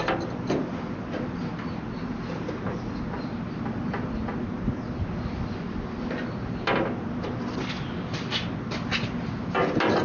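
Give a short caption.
A thin sheet-metal panel is handled and pressed into place against a car body.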